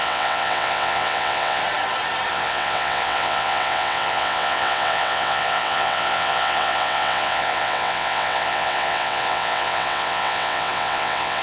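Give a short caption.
Handheld hairdryer running steadily on its no-heat setting, drying a stained blood smear slide: an even rush of air with a faint high whine.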